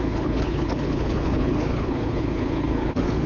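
Off-road go-kart engine running steadily at speed, heard from the driver's seat with a constant rush of wind and noise from the dirt track. The sound dips very briefly about three seconds in.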